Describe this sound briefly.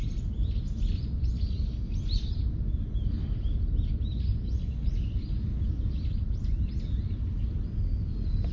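Steady low outdoor rumble with many short, high bird chirps scattered throughout.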